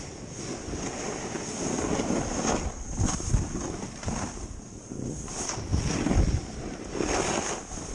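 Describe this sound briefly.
Snowboard sliding and carving over snow, the board's edge scraping in surges with each turn, mixed with wind rushing over the camera microphone.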